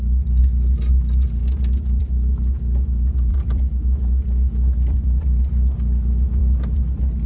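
Vehicle driving over rough ground: a loud, steady low rumble with scattered light knocks and rattles.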